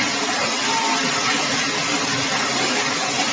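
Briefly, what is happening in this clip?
High-pressure water jetting from a burst water supply pipeline, a fountain more than 15 feet high: a steady hissing spray, with a few faint clicks.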